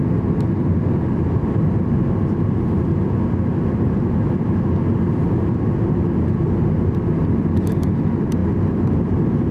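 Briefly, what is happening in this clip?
Cabin sound of a Boeing 737-800's CFM56 engines running steadily at low taxi power, a constant low rumble and hum as the airliner taxis on the runway before takeoff.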